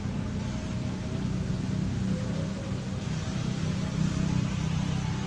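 An engine running steadily, a little louder from about a second in, with faint voices in the background.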